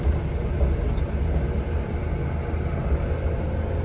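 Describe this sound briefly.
Steady low rumble of a coach bus heard from inside the passenger cabin.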